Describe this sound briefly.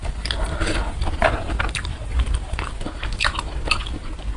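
A person chewing and crunching a mouthful of food close to the microphone, with many sharp crunches and wet mouth clicks.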